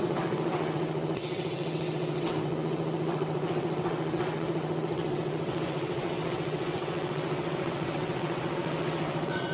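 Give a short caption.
Five-gallon bottle rinsing, filling and capping machine running: a steady hum from its motors and pumps over a hiss of spraying water.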